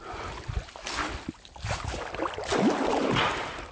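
A cast net being thrown: a swish and splash as the net lands on the water, with water dripping from the wet hand-line, loudest a little before the end.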